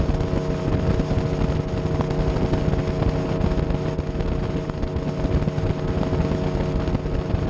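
Bass boat's outboard motor running steadily at speed, a constant engine tone under loud wind and water noise.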